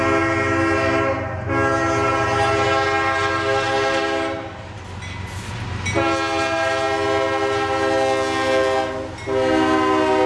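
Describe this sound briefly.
CSX diesel freight locomotive's air horn blowing a series of long blasts with short gaps, growing louder as the train approaches. A low rumble from the passing train sits beneath it.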